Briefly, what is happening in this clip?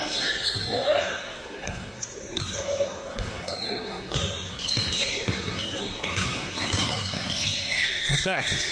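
Live basketball on a hardwood gym floor: sneakers squeak in many short, high chirps as players cut and stop, with the ball bouncing a few times and voices calling out on the court.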